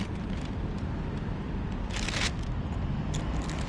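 Outdoor street background: a steady low rumble of road traffic, with two brief rustles, the louder about two seconds in.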